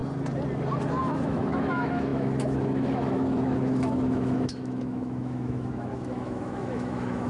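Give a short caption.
A steady low mechanical hum, like a running motor or engine.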